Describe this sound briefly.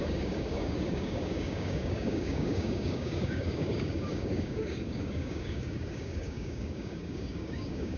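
Freight train cars rolling past close by, a steady wheel-on-rail rumble and clatter.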